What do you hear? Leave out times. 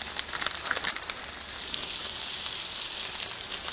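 Barbecue-sauced chicken thighs sizzling faintly on a Blackstone flat-top griddle.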